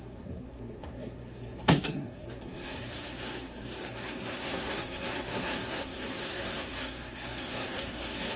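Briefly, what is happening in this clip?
Tools and objects knocked and set down on a wooden worktable while clay is handled: a string of sharp clacks and knocks.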